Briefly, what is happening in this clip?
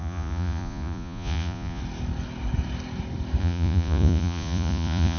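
Small outboard motor running with a steady drone, growing louder as the boat comes close.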